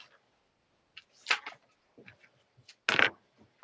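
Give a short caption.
Scattered brief rustles and clicks over a video call.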